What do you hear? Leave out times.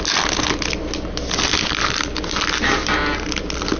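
Trading-card pack wrappers crinkling and tearing as packs are opened and handled by hand.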